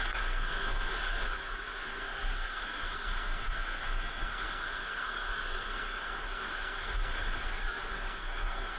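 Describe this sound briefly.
Whitewater rapids rushing steadily past a kayak, the loudness surging and falling, with a few sharp knocks.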